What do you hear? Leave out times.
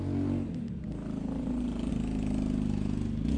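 Stroller wheels rolling over rough, grooved concrete: a loud, steady rattling rumble.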